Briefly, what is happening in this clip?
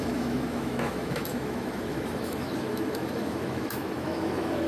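A few faint clicks from a small screwdriver and wire against the plastic spring terminals of a temperature controller's terminal block, over a steady background hum.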